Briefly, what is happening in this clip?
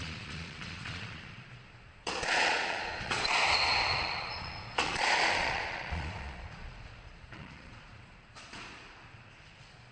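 A squash rally: the ball is struck by rackets and thuds against the court walls again and again, each hit ringing in the echoing court.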